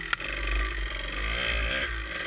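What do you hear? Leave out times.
Kawasaki KDX two-stroke dirt bike engine heard from on the bike, the throttle opening and easing off over and over as it rides a rough trail, with rattles from the chassis.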